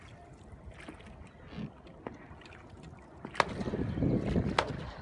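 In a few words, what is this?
rowing boat oars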